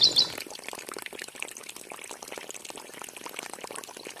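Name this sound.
birds and insects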